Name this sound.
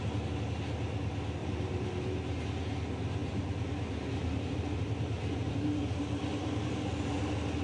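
diesel locomotive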